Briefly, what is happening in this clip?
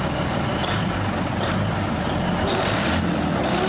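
A BMP-1 infantry fighting vehicle's diesel engine runs as the tracked vehicle drives off across grass.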